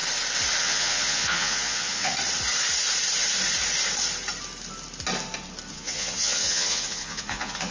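Cognac poured into a hot stainless-steel pan of sautéed mushrooms, sizzling loudly, with a metal spatula stirring and scraping the pan. This is the flambé step: the sizzling swells in surges as the pan is tipped to the gas flame and the alcohol burns.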